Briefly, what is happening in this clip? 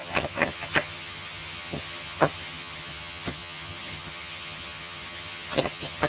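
Irregular sharp knocks and clacks of hard objects being handled and set down.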